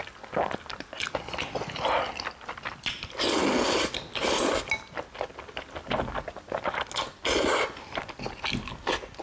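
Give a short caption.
A person eating noodles close to the microphone: wet chewing and lip-smacking clicks throughout, broken by about six loud slurps of noodles.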